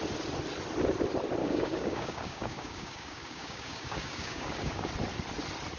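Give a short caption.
Wind buffeting the microphone on the deck of a moving steamboat, over the steady rush of churned water in the boat's wake.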